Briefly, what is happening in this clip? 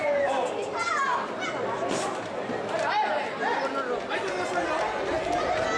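Crowd of street spectators shouting and calling out, many voices overlapping, with a few sharp knocks among them.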